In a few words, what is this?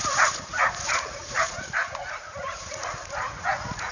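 dog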